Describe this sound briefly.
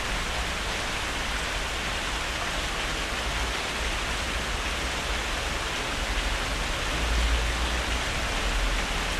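A steady hiss.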